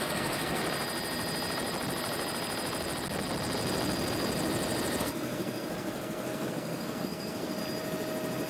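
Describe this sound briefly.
Helicopter turbine whine and rotor noise, running steadily.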